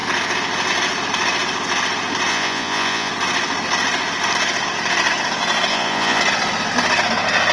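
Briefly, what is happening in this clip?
A steady mechanical drone, like a motor running.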